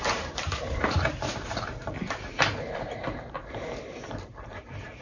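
Knife sawing through a thick, crispy-crusted deep-dish pizza in its baking tray, with irregular scrapes and clicks of the blade against the tray, the sharpest a little under two and a half seconds in.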